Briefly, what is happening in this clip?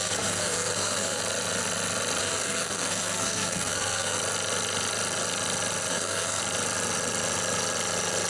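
Philcraft Penny miniature oscillating engine running steadily on air from a small electric compressor built into its base, with a fast, even mechanical chatter and hum.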